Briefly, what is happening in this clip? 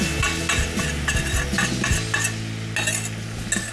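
Hot melted chocolate sauce being poured from a stainless-steel saucepan into a steel mixing bowl of puffed rice and nuts, a small whisk scraping and clinking against the pan.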